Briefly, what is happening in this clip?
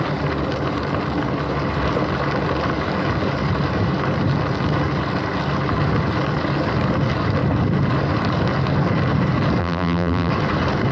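Bicycle rolling along a dirt and gravel path, heard from a camera mounted on the handlebar stem.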